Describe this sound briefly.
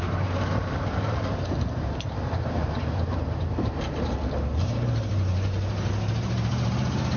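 Car engine and road noise heard from inside the cabin while driving on a freeway.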